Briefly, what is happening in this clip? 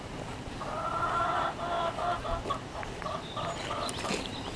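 Chickens clucking.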